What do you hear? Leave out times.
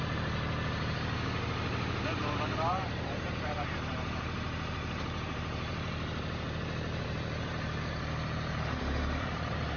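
John Deere 5405 tractor's diesel engine running steadily, heard from the driver's seat.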